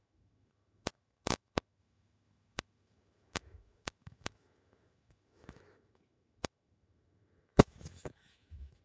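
About ten sharp, loud clicks at irregular intervals, with brief soft rustling about halfway through and again near the end.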